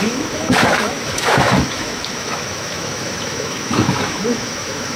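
Water splashing in two short bursts, about a second in and again just after, with a smaller splash later on.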